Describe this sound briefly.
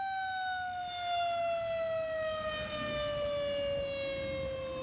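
Fire engine's Federal Q mechanical siren and air horn.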